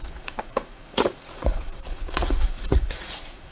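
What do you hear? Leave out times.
Hands handling a shrink-wrapped cardboard hobby box of trading cards: plastic wrap crinkling and tearing, with scattered light clicks and taps of the box.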